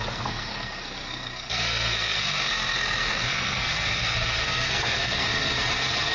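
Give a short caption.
Dacia Duster dCi 110 diesel on the move, heard from inside the car: a steady low engine and tyre rumble on a rough lane.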